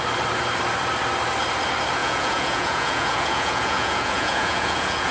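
Diesel engine of a Putzmeister stationary concrete pump running steadily, a low drone that gets a little louder just after the start.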